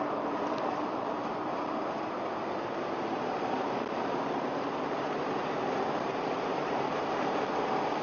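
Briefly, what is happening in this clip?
Car engine with tyre and wind noise heard from inside the cabin while driving hard on a race circuit.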